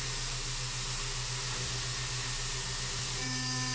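CNC machining center milling an aluminum LS engine block under flood coolant: a steady machine hum with the hiss of coolant spray, as the cutter machines the counterbore for the cylinder sleeve flange. About three and a half seconds in, a pitched cutting whine with several tones comes in.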